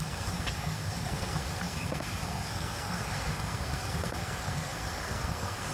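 Rounded stones knocking together as they are set into a stone border: a quick double clack about one and a half seconds in and a single clack a couple of seconds later. Under it is a faint steady insect drone.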